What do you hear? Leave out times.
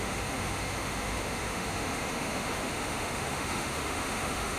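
Mini Cooper S's 1.6-litre turbocharged four-cylinder engine running steadily with a constant low rumble.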